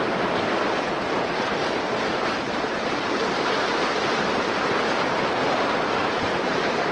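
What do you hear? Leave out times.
Sailboat moving under sail through open ocean: a steady rush and hiss of water streaming and splashing along the hull, with wind.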